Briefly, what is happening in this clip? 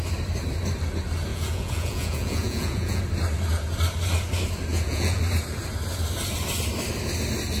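Freight cars of a long manifest train rolling slowly past on the rails.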